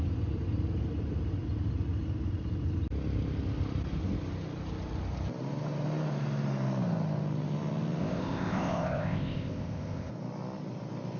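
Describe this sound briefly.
ATV (quad bike) engines running as the quads are ridden, with the engine pitch rising and falling at times as they rev.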